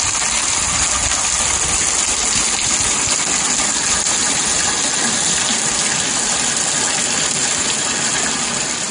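Rain falling and rainwater pouring off a roof edge, splashing onto the ground and deck below, in a steady rushing. The roof's rainwater pipes are not yet hooked up, so the runoff spills freely instead of going to the tank.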